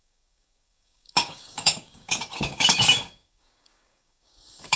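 China teacups clinking against one another as they are lifted out of a box of cups and set back. The clinks come in two bouts, the first starting over a second in and the second near the end.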